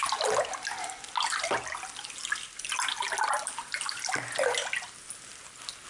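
A spoon stirring a tub of dye bath: irregular sloshing and dripping water with small splashes, dying down about five seconds in as the spoon is lifted out.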